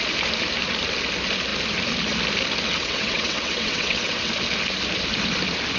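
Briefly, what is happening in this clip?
Water feature running.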